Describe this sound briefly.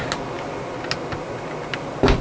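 Light, scattered clicks and taps of hands handling wires and plastic connectors on an RC car chassis while hooking up a brushless motor's wires.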